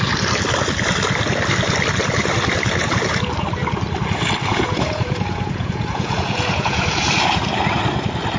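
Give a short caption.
Water gushing steadily from a flat irrigation hose fed by a small diesel water-pump set, the engine running steadily underneath.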